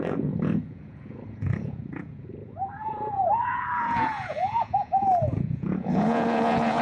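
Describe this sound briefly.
Mini bike engines revving in quick blips, the pitch climbing and dropping several times, with short sharp pops.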